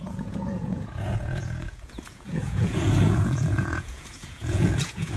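Lionesses growling in three rough, low bursts while fighting a Cape buffalo.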